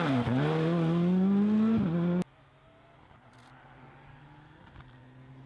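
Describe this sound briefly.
Rally car engines passing one after another.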